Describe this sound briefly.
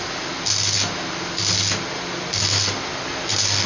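Stick (arc) welding on steel square tubing.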